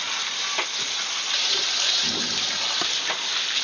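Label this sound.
running water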